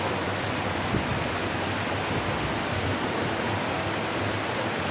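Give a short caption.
Stream water rushing and foaming over a small drop close by, a steady, even rush.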